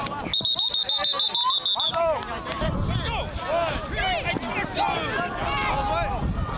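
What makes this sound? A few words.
whistle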